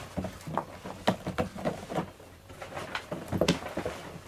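Irregular light taps, scuffs and knocks of a cat pouncing and scrambling after a feather wand toy on foam play mats, with a couple of louder knocks about a second in and again about three and a half seconds in.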